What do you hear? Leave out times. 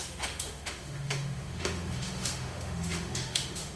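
Close-up eating sounds: chopsticks clicking against a ceramic bowl in a run of sharp, irregular clicks, with fried rice noodles being slurped and chewed.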